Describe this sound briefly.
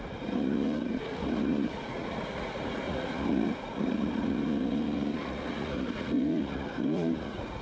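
Dirt bike engine running under way.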